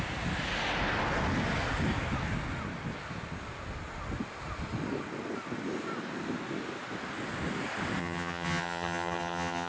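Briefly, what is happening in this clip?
Steady road-traffic rumble beside the railway line.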